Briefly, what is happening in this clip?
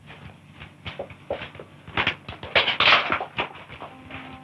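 Scuffling of a struggle on the floor: irregular knocks, scrapes and bumps of bodies and furniture.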